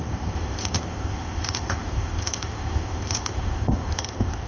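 Light metallic clicks, about one a second, from a hand tool being turned by hand in a bolt hole of a BMW X5 30d's aluminium camshaft carrier. A steady low hum runs underneath.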